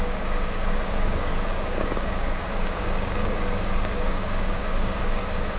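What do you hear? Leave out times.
Kawasaki W800's air-cooled parallel-twin engine idling steadily at a standstill.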